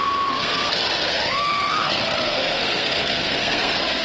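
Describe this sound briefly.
Long strings of firecrackers going off in a dense, continuous crackle, loud throughout.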